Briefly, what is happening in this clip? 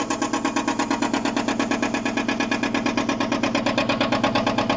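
Vintage front-loading washing machine in an unbalanced spin: the drum and motor run steadily with a fast, even pulsing beat, heard from inside the cabinet.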